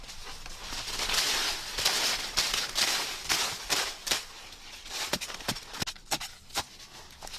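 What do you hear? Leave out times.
A metal digging blade striking and prying into a hard termite mound: an irregular run of sharp knocks and cracks, with scraping and rustling in between.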